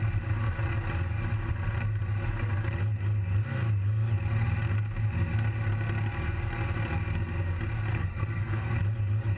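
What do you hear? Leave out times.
BMW GS adventure motorcycle's engine running under load on a dirt track, its note rising and falling with the throttle.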